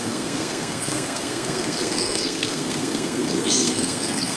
Reinhardswald, Rundweg Nr 6, Schneiders Baum, Zapfen knacken in der Sonne
Reinhardswald, Rundweg Nr 6 von Schneiders Baum, Zapfen knacken in der Sonne, fir cones crackling in the sun
gemeindefreies Gebiet, Germany, 2 October 2011